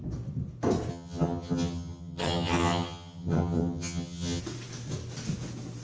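Fiberglass tub surround panel being pried and pulled away from the wall: irregular scraping, creaking and cracking as it separates, the loudest crack about two and a half seconds in.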